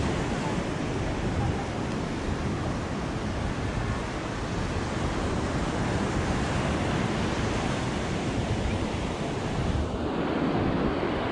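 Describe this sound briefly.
Beach ambience.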